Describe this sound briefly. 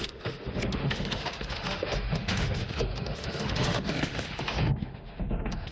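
Close handling noise: rustling, scraping and knocks right at the onboard camera's microphone as it is moved about against the car's bodywork.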